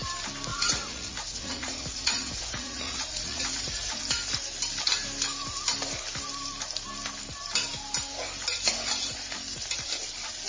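Chopped onions and green chillies sizzling in an aluminium pressure-cooker pot while a slotted spoon stirs them, scraping and clicking against the pot again and again.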